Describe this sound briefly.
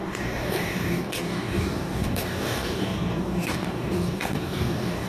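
Sharp plastic clicks and taps from a fold-out DVD box set with clear plastic disc trays being handled and folded shut.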